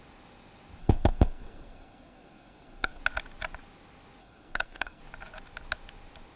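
Short plastic clicks and knocks from a head-mounted visor headset being handled and unfastened, in three brief clusters, the first about a second in the loudest, over a faint steady hum.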